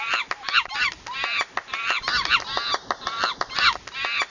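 Chimpanzee-like hooting calls repeated quickly, about three a second, each a short rise and fall in pitch, with a rapid run of sharp clicks throughout.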